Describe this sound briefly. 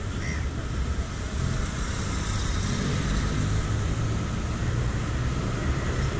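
City street noise heard from a moving bicycle: steady low rumble of traffic and wind.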